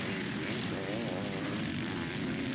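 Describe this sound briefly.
Sidecar motocross racing outfits running on a dirt track, their engines loud and continuous, the pitch rising and falling again and again as they rev up and back off.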